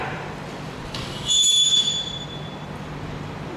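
A short, high-pitched squeak that fades away over about a second as a plastic transpirometer stand is handled and laid down on a tabletop.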